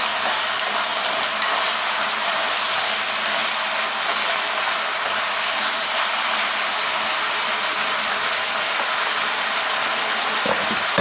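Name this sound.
frying food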